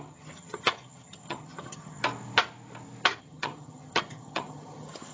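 A series of about ten sharp, light clicks, roughly two a second at uneven spacing, stopping shortly before the end.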